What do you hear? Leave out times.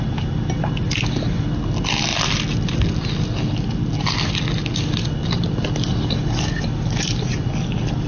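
Close-up eating: irregular crunchy bites and chewing of a toasted-bread tuna salad sandwich with lettuce, over a steady low hum.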